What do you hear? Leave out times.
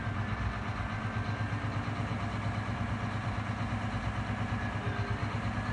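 Diesel engine of a Terex TA400 articulated dump truck idling steadily.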